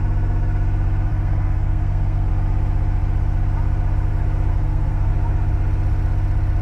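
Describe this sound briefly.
An excavator's diesel engine running steadily, heard from inside the cab.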